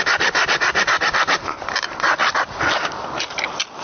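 A small hand saw cutting through a wooden stick with quick back-and-forth strokes, about six a second. The strokes turn slower and uneven and stop near the end.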